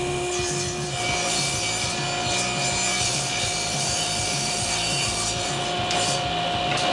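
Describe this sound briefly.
Table saw running and ripping pallet-wood boards: a steady motor and blade whine.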